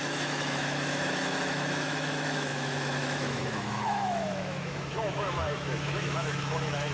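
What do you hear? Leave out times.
Farmall M tractor's four-cylinder engine running steadily under load as it pulls the weight sled.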